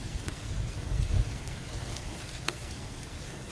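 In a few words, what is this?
reeds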